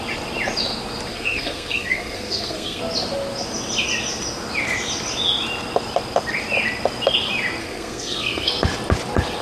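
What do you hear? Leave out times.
Birds chirping and calling over a steady outdoor background.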